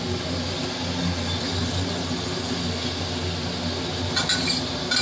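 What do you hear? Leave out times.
Metal spatula and steel plate scraping and clinking against an aluminium kadai as small fish are tipped in and stirred into a thick tomato mixture, with scattered sharp clinks over a steady low hum.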